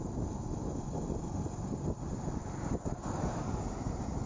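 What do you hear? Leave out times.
Honda Win 100's small single-cylinder engine running steadily as the motorcycle is ridden along, under a constant rush of road and wind noise.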